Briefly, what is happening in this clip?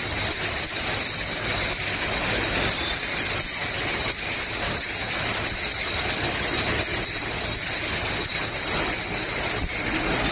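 Automatic glass-bottle piston filling and capping line running: a steady mechanical clatter with glass bottles clinking on the conveyor, over a steady high whine.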